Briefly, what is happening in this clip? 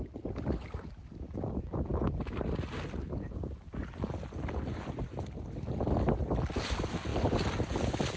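Wind buffeting the microphone over the wash of sea water around a small wooden boat.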